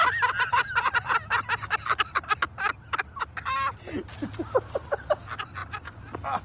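Men laughing hard in rapid short bursts, thinning out about three and a half seconds in.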